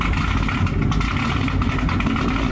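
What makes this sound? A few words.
car engine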